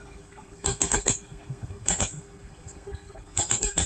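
Computer keyboard keys and mouse buttons clicking in short clusters: four quick clicks about a second in, two a second later, and four more near the end.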